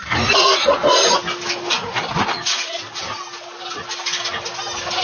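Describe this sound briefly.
Goats and chickens calling in a barnyard, over repeated knocks and rattles of feed being scooped and plastic buckets being handled.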